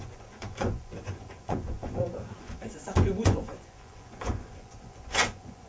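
Irregular wooden knocks and bumps from an old short wooden box bed built into the panelling as someone climbs out of it: the bed boards and panels knock under hands and feet. The loudest knocks come about halfway through and again near the end.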